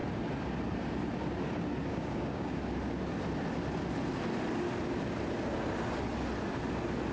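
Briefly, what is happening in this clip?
Class 37 diesel locomotives' English Electric V12 engines working hard as the train pulls out of the platform, with the coaches rolling past in a steady, loud drone.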